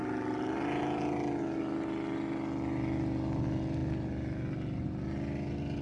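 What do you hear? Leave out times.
Jet boat engine running at speed as the boat passes on the river.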